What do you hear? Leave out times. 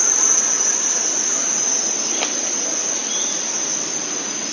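A steady, high-pitched insect chorus trilling without a break, with faint, scattered bird chirps underneath.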